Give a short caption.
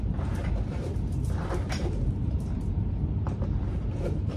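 Soft rustling of a hairbrush and hands through long mannequin hair as it is gathered into a ponytail: a few faint brush strokes over low room noise.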